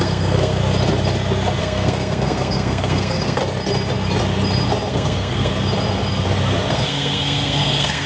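Engine running steadily with a low, even note; a different engine note comes in about six and a half seconds in.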